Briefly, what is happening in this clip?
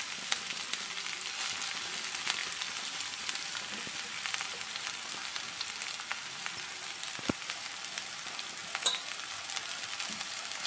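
Ridge gourd peels sizzling in hot oil in a kadai: a steady hiss with scattered crackles.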